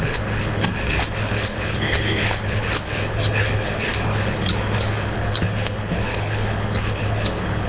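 Rhythmic clicking while a roti is rolled out with a wooden rolling pin on a wooden chakla board, about two to three sharp clicks a second as the pin goes back and forth.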